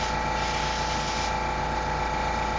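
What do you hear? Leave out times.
Airbrush spraying paint in short hisses, on and off several times, over a steady motor hum.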